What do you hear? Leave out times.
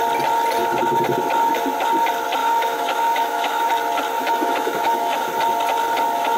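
Entina Tina2S desktop 3D printer printing: its stepper motors whine in steady tones that step up and down in pitch as the print head and bed change moves, with rapid fine ticking throughout. It is laying down the first layer of a print.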